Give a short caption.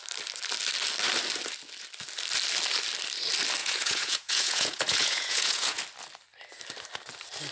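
Parcel packaging crinkling and rustling as it is cut open with scissors and torn away.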